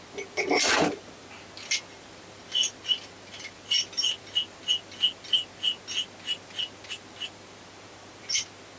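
Small metal parts and hand tools handled on a bench: a clatter about half a second in, then a run of light, evenly spaced clicks, about three a second, for several seconds, and a single sharp click near the end.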